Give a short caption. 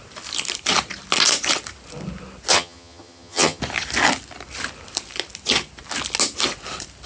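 Fluffy slime squeezed and kneaded by hand, its trapped air bubbles giving irregular crackling pops and clicks, with a few short pauses.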